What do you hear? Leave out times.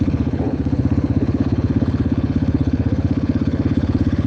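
Small vehicle engine running loud and steady at an even speed, heard close up.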